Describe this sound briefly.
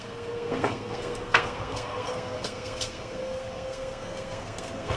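JR West 223 series 2500-subseries electric train (Hitachi IGBT inverter) running: a steady motor whine rises slowly in pitch as it gathers speed.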